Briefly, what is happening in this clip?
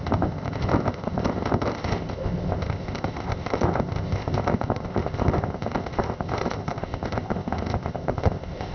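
A train running at speed, heard from on board: a steady rumble of wheels on rail with a rush of air.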